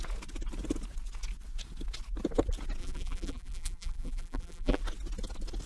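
Precision screwdriver working the screws out of a small metal optics block, with irregular light clicks and taps as the metal parts are turned and set down, over a steady low hum.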